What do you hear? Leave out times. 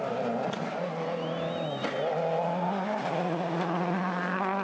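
Rally car engines revving hard as the cars pass on a tarmac stage, the pitch climbing through each gear and dropping again and again as they shift and brake for the bends.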